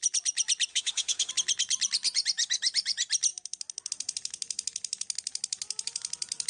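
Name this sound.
lovebird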